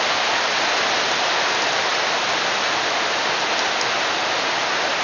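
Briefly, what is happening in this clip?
Steady rain falling on wet ground and puddles: an even hiss that holds level throughout, with a couple of faint sharp ticks.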